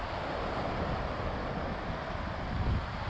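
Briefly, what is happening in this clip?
Wind buffeting the microphone in low, irregular gusts over a steady rush of waves breaking on the lake shore.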